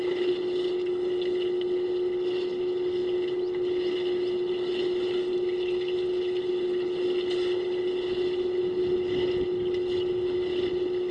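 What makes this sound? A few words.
hum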